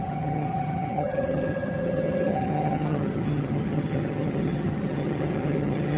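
Two-tone siren alternating between a higher and a lower note, each held about a second and a half, stopping about two and a half seconds in, over steady street noise.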